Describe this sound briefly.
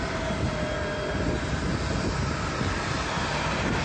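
Steady turbine whine and rumble from a Boeing 777-300ER airliner being pushed back by its tug, with a constant tone held throughout over an uneven low rumble.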